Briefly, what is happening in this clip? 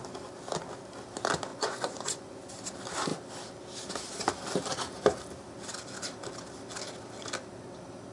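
A Siamese cat clawing, batting and biting at an empty box: irregular scratches, crinkles and sharp taps, coming in quick clusters with short gaps between them.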